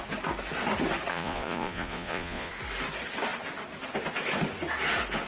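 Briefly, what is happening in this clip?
Cardboard box and packing foam being handled and rummaged through, an irregular run of rustles, scrapes and light knocks as items are lifted out.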